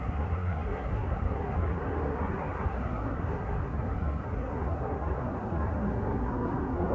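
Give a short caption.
Twin-engine jet airliner at takeoff power climbing out, its engine noise heard from behind.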